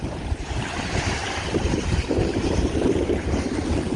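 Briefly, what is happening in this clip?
Wind buffeting the microphone over moving, splashing water, a steady rumbling noise.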